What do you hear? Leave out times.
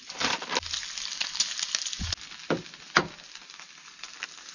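Bacon, tater tots and eggs sizzling in a skillet, with a spatula stirring and scraping the pan, clicking against it throughout.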